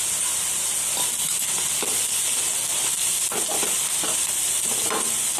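Gongura and spinach leaves sizzling steadily in hot oil in a non-stick wok. A steel spatula scrapes and clicks against the pan as the greens are stirred, more often in the second half.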